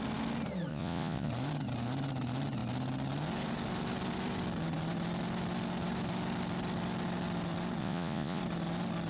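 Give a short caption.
Supercharged engine of a mini rod pulling tractor idling loudly.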